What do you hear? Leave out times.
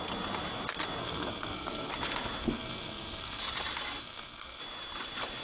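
Steady road noise inside a moving car, picked up by a dashboard camera.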